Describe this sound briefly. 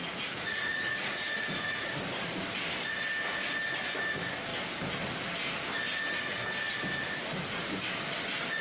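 Woodworking panel machine running in a board factory: a steady loud hiss.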